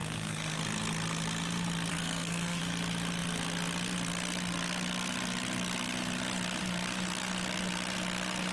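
Farmall M tractor's four-cylinder engine running steadily under load as it pulls a weight sled, its note holding an even pitch throughout.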